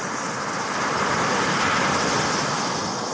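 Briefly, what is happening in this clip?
Sea waves breaking and washing up a sandy beach.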